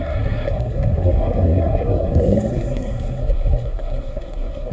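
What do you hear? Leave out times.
Underwater ambience picked up by a diving camera.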